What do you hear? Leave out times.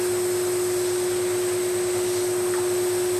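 A steady, unchanging hum at one pitch.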